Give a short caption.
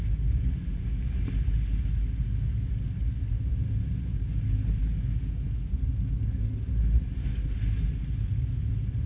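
Steady low rumble of wind buffeting a camera microphone on an open boat at sea.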